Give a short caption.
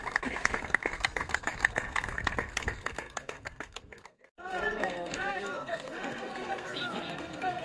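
Percussion for a traditional folk dance.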